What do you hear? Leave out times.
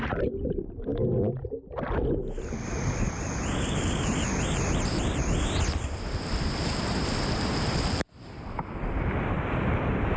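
Whitewater rapids rushing around a kayak.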